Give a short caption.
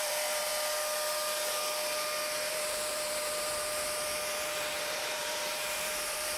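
Parlux 3500 hair dryer running steadily: a continuous rush of air with a steady whining tone under it.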